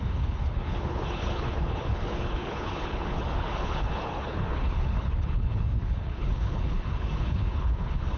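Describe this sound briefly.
Jet airliner engines at taxi power: a steady deep rumble with a faint whine.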